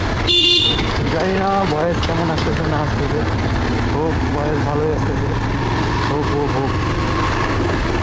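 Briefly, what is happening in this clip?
A motorcycle riding slowly through town streets: a steady low rumble of engine and wind on the camera's microphone throughout.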